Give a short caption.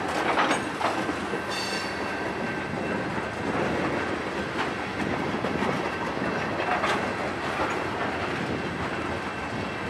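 Freight train tank cars rolling past at close range: a steady rumble of steel wheels with clickety-clack over the rail joints and a thin steady whine above it. Scattered sharp clanks from the cars.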